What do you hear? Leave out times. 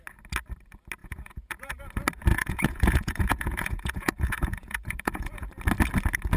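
Wind buffeting a camera microphone held close to a paragliding passenger, mixed with rustling and knocking of clothing and harness during a running takeoff on snow.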